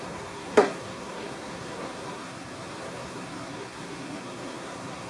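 Steady background hiss, with one sharp plastic click about half a second in as the hand-made plastic RC car body parts are handled and fitted together.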